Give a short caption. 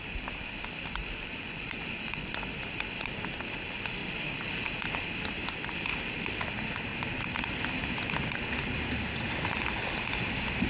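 Fast-flowing flooded river rushing steadily.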